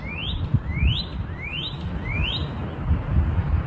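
A northern cardinal singing a phrase of four rising whistled notes, evenly spaced about two-thirds of a second apart, ending a little past halfway, over a low rumble.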